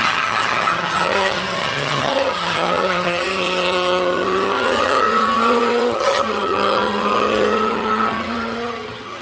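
Group A hillclimb race car accelerating hard up a mountain road. The engine note climbs in pitch in several runs, dropping back at each gear change, then fades near the end as the car pulls away.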